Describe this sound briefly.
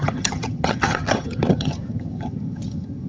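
Gloved hands handling a Zippo lighter's cardboard box.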